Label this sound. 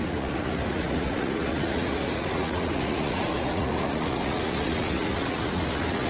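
rapids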